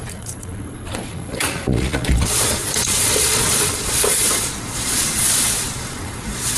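Handling noise: a couple of dull knocks about one and a half seconds in and two sharp clicks just after, then soft rustling of a plastic packet being held.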